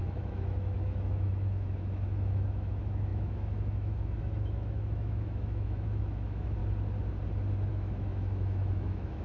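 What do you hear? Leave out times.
Bus engine and road noise heard from inside the passenger cabin.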